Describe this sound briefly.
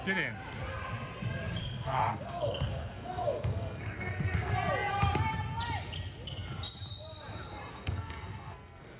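Basketballs bouncing on a hardwood gym floor during a game, with players' and spectators' voices echoing in a large gym.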